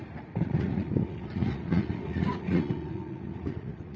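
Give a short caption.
Indian Railways passenger coaches rolling past at close range: a steady rumble of wheels on rail, broken by groups of sharp clacks as the bogies cross rail joints.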